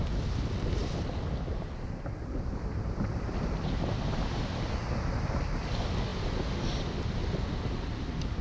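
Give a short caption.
Loud, steady wind rushing over the camera's microphone from the airflow of a tandem paraglider in flight.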